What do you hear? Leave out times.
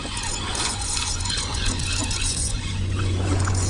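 Water lapping and trickling against a kayak hull, with scattered small clicks and knocks.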